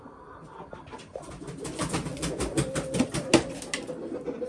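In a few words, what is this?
rooster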